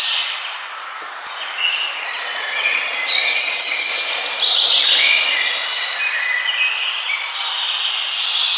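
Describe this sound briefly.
Many small birds chirping and singing over one another: a dense chorus of short, repeated high notes and trills over a steady background of outdoor noise.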